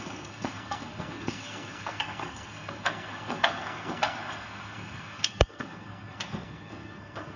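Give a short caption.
Plastic injection moulding machine running.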